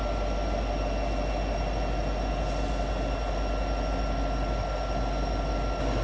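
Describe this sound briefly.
EMD SD70ACe diesel-electric locomotive's 16-cylinder two-stroke 710 diesel engine running steadily at high idle, a constant drone with steady whining tones above it.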